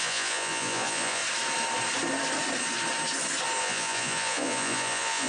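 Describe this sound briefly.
Steady whir of an electric blower motor, such as a grooming dryer, with brush strokes rasping through a dog's long coat.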